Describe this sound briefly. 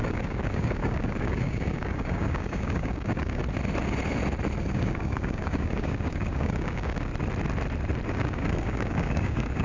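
A motorcycle riding over a cobblestone road, recorded from the bike: the engine runs steadily under a dense rumble from the tyres on the cobbles, with wind on the microphone.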